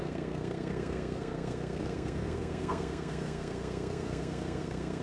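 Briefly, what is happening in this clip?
Quad ATV engines running at a steady low speed while wading through a shallow stream, with water splashing around the wheels.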